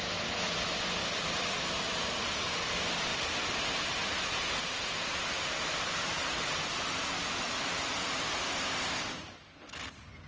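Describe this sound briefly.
Modified pulling tractor's supercharged racing engine running at the starting line with a low, steady rumble.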